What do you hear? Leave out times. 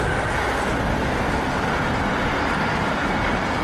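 City street traffic noise: a steady rumble of passing cars and other vehicles.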